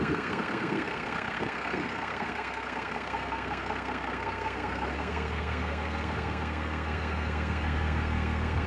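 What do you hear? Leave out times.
Diesel pickup truck's engine running on the road, heard from inside the cab.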